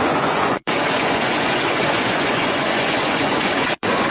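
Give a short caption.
Steady rushing of running water, like a stream, broken by six short dropouts.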